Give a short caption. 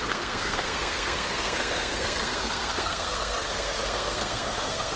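Water spilling steadily over a small rock waterfall into a garden pond, with a continuous splashing rush.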